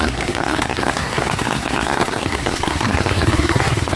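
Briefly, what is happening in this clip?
Steady rain falling on wet ground and vegetation, an even hiss of drops, with a low rumble that swells and fades several times.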